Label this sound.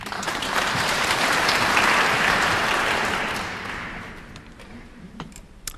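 applause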